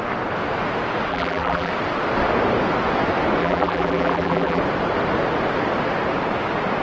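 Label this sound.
ocean waves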